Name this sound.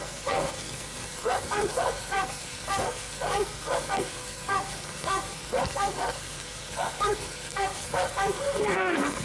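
animal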